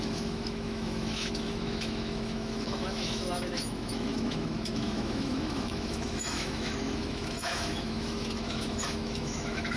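A large bus's engine idling steadily, heard from inside the driver's cab, with a sharp click about seven seconds in.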